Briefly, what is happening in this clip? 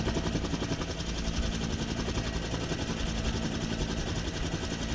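Helicopter in flight, heard from inside the cabin with the side door open: a loud, steady, fast thumping of the rotor blades over the turbine's constant tone and rushing air.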